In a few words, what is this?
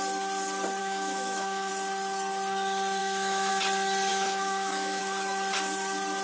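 angle grinder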